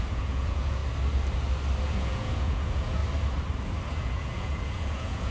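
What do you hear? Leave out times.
Steady low rumble with a faint, even hiss over it, without any distinct events.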